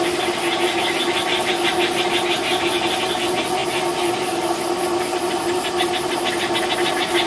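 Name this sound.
engine hum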